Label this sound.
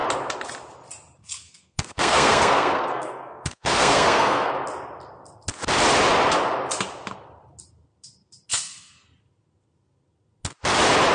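pistol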